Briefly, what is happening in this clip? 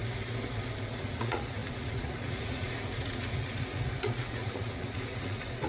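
Water spinach and buffalo meat stir-frying in a pan: a steady sizzle, with wooden chopsticks now and then clicking against the pan, over a steady low hum.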